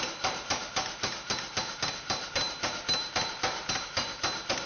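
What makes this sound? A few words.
hammer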